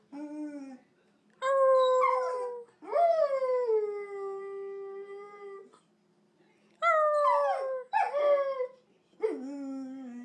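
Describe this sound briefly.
Pet dog howling: a run of about seven drawn-out howls with short breaks between them.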